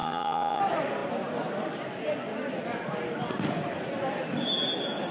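Wrestlers grappling on a gym mat in an echoing hall: a long shouted call near the start, a single sharp thud of a body hitting the mat a little under three and a half seconds in, and a brief high squeak about four and a half seconds in.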